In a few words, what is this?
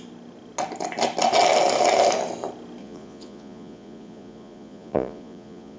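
drinking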